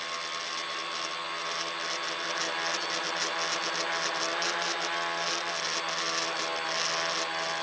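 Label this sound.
multirotor drone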